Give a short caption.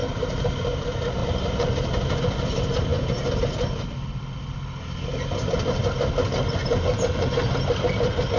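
Cat 349EL hydraulic excavator's diesel engine running steadily while the boom, stick and bucket are worked.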